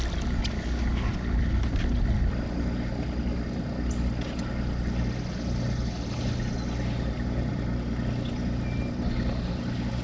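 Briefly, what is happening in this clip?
Steady low hum of a small motor on a fishing boat.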